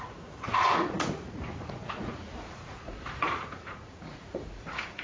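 A small plastic bottle being handled by a baby monkey, knocking and rattling in a few short clatters about a second apart.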